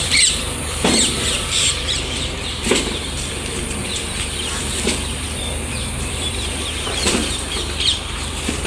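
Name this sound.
birds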